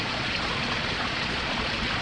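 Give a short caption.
Small garden waterfall splashing down rocks into a pond: a steady, unbroken trickling and splashing of falling water.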